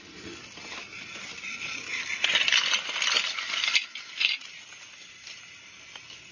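Toy trains clattering and rattling on plastic track, building to a loud clatter of many small clicks and knocks about two seconds in that cuts off suddenly, followed by one last clack: the trains crashing off the track.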